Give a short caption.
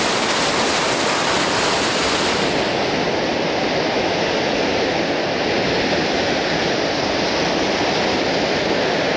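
Whitewater river rapids rushing steadily over rocks, a loud, even wash of water.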